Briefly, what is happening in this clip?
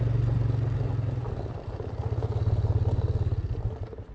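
Polaris Magnum ATV engine running steadily under way.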